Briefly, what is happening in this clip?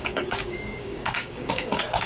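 Light, irregular clicking of keys being tapped in quick runs.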